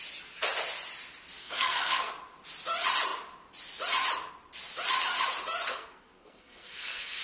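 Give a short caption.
Airless paint spray gun spraying paint onto a ceiling in short bursts.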